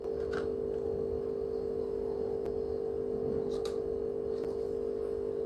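A steady low hum with a few faint, light clicks as cardboard lids are set onto foil food containers, one right at the start, one about half a second in and one about three and a half seconds in.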